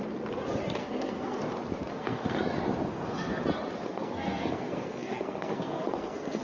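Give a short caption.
Roller skate wheels rolling and clattering on a wooden rink floor.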